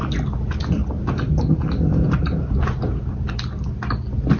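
A person chewing a soft, cream-filled white chocolate strawberry bread, close up, with small irregular mouth clicks.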